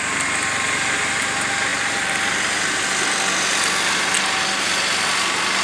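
A small engine running steadily under a steady rushing noise, with two faint clicks late on.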